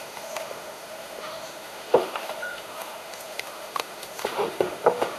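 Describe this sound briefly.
Close-miked chewing and crunching of crispy fried food, with scattered short crackles and clicks.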